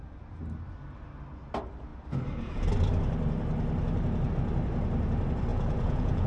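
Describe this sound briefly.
Short hisses from an aerosol spray can.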